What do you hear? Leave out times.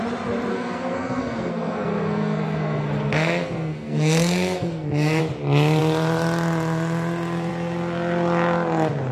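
A racing car's engine on a dirt track, revving up and down as it goes around the circuit.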